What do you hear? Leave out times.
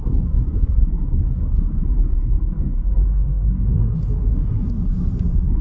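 Volvo S60 driving, heard from inside the cabin: a steady low rumble of engine and tyre noise on the road.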